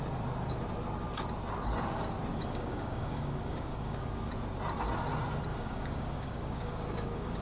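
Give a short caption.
Semi truck's diesel engine running as the truck drives slowly.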